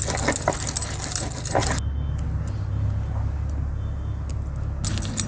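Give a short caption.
Hand grinding on a sil-batta: a stone muller crushing and rubbing garlic and green chillies on a grooved stone slab, with irregular knocks of stone on stone and spells of gritty scraping.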